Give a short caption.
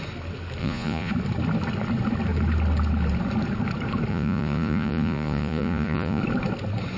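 Scuba regulator breathing heard underwater.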